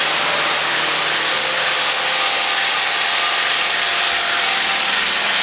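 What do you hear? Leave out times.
A steady, continuous mechanical rattling noise that holds the same level throughout.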